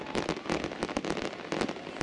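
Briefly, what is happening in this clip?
Aerial fireworks display.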